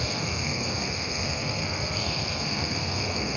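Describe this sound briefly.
Steady, high-pitched chorus of insects that runs without a break, with a few faint scattered clicks.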